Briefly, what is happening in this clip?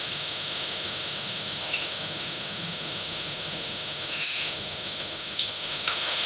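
Ginger paste sizzling steadily in hot oil with whole spices in a stainless steel pressure cooker. Short sharp clicks and scrapes of a spoon against the steel pot are heard now and then as it is stirred.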